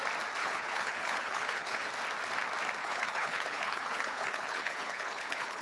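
Audience applauding: many hands clapping in a dense, steady patter that holds at an even level throughout.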